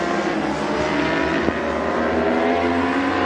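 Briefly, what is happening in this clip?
Racing motorcycle engines at high revs, their pitch rising and falling as the bikes accelerate, brake and pass. Several clips are spliced together, so the engine sound changes abruptly a few times.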